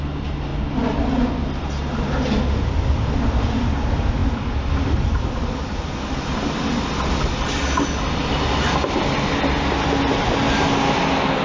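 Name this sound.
train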